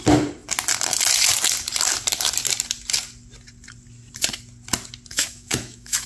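A single thump just after the start, then the foil wrapper of a trading-card booster pack crinkling and tearing as it is opened. After that the cards are slid one by one off the stack, with light clicks about two a second.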